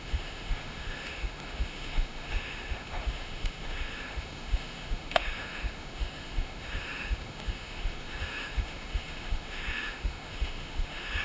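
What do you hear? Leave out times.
Mountain bike rolling over a rough gravel dirt road, heard from a camera on the handlebars: a steady run of low thumps from the bumpy surface.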